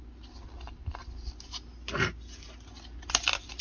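Cardstock sticker sheets being handled and shuffled: a scatter of short crisp paper rustles and crinkles, the loudest about two seconds in and several more near the end, over a low steady hum.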